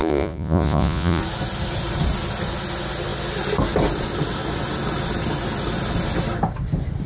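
Kitchen sink faucet turned on about half a second in, water running steadily, then shut off shortly before the end, with a few knocks of dishes in the sink.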